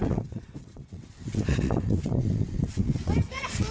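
Repeated soft thuds of bare feet landing on a trampoline mat as people bounce, with a child's voice calling out near the end.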